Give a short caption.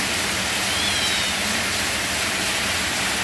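Steady rain falling, a constant even hiss.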